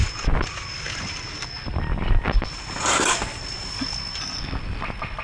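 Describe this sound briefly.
A few scattered snaps and knocks with soft rustling as water-plant stems are picked by hand among the leaves. A faint, steady high tone runs underneath.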